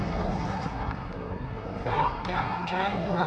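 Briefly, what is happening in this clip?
Go-kart running at speed, heard from the driver's seat, its motor pitch rising and falling with speed through the corners.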